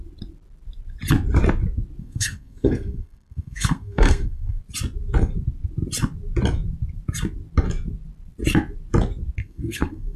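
Trading cards being flipped through by hand from a just-opened booster pack: a faint slide-and-snap of card on card about twice a second, starting about a second in.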